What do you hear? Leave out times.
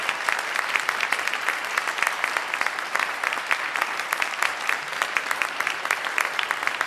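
The last chord of a concert band dies away, and after a brief hush a large audience applauds steadily.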